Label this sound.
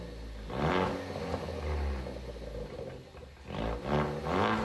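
car exhaust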